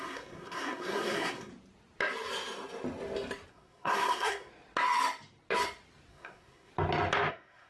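Chef's knife scraping diced onion across a wooden cutting board into a pot: one long scrape, then several shorter strokes with a few sharp clicks of the blade.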